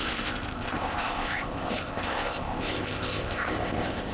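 Handling noises as a fabric seat-back organizer is unfolded, with one sharp click about two seconds in.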